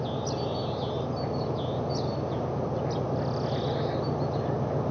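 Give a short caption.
Pair of GE C36-7i diesel-electric locomotives running in the distance, a steady low engine rumble that grows slowly louder as they approach.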